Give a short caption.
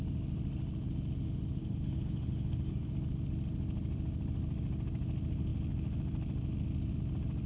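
Aircraft cabin noise: a steady low engine drone.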